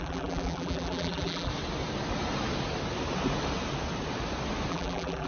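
Seawater rushing and churning along the hull of a ship under way, a steady hiss of foam and spray over a rumble of wind on the microphone.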